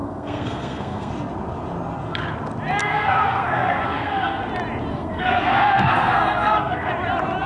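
A baseball bat hitting a pitched ball with one sharp crack about two seconds in, followed by many voices cheering and yelling, swelling twice.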